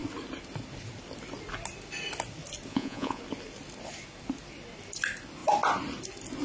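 A person chewing a mouthful of rice and fish with her mouth closed: soft wet mouth clicks and smacks, with a few louder sharp clicks about five and a half seconds in.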